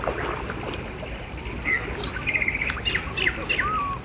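Several birds calling: scattered short chirps, a steep falling whistle about two seconds in, and a quick trill right after it, over a low steady rumble.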